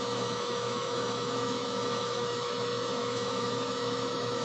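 Home-built 3D printer standing idle with its nozzle hot, humming steadily: an even fan-like noise with a couple of fixed whining tones.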